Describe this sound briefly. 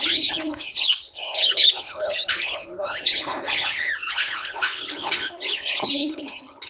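A flock of caged budgerigars chattering and squawking.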